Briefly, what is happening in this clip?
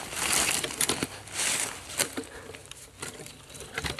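Dry leaf litter rustling and crunching in irregular short bursts, with a few sharp clicks and snaps.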